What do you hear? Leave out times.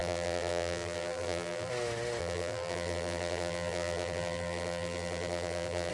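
Large Stihl two-stroke chainsaw cutting through a big oak trunk: the engine runs under load, its pitch wavering up and down as the chain bites into the wood.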